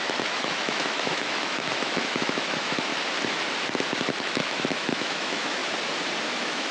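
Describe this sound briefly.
Heavy rain pouring down in a steady hiss, with drops pattering close by on an umbrella overhead.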